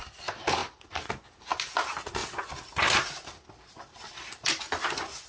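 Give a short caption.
Paper pages of a softcover workbook being turned and handled: a series of short, dry swishes and rustles, about five of them, with softer rustling in between.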